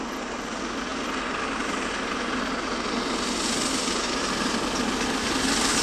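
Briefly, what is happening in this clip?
Peppercorn A1 Pacific steam locomotive 60163 Tornado approaching at speed with a passenger train, its running noise growing steadily louder.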